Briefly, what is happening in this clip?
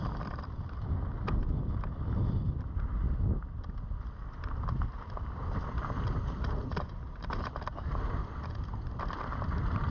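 Mountain bike riding fast down a rocky dirt trail: wind buffeting the camera microphone and tyres rolling over dirt and stones, with scattered sharp knocks and rattles from the bike over bumps.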